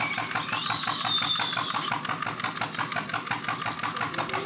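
An engine running steadily at idle with an even, quick beat of about six pulses a second.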